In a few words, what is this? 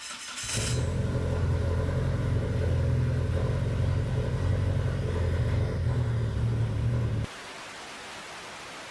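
car engine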